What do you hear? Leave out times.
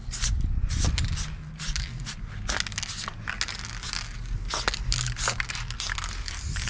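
Aerosol spray-paint can hissing as paint is sprayed onto a wall.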